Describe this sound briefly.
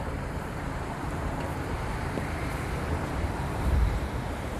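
City street traffic noise at an intersection: a steady rumble of cars and heavier vehicles passing.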